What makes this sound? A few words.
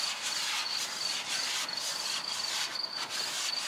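rubbing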